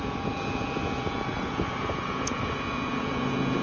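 Hangkai 48V 1200 W electric outboard motor running flat out on an overvolted 72-volt battery: a faint steady whine over a constant rush of water and wind noise as the boat moves, with a lower hum joining near the end.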